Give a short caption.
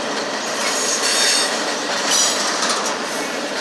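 Double-stack intermodal freight cars rolling past: a steady rumble and clatter of steel wheels on the rails.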